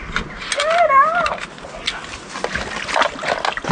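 A young child's short, wavering wordless vocal sound about a second in, with scattered sharp clicks and rustling from a plastic bug container with a mesh lid being handled.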